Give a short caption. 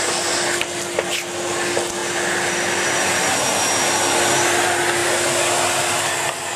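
Henry cylinder vacuum cleaner running steadily, a constant motor hum with a steady whine in it, while its floor tool is pushed over a wooden floor. A few brief clicks come through.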